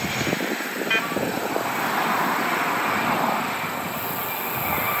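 Aircraft noise: a steady, broad rush that swells about two seconds in and eases toward the end.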